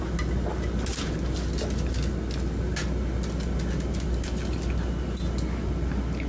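Near-quiet room with a few faint, scattered clicks: small dogs' claws ticking on a tile floor.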